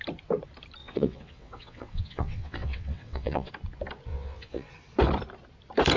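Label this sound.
fish splashing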